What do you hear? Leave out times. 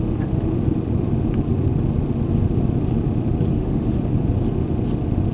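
Coloured pencil stroking lightly on paper.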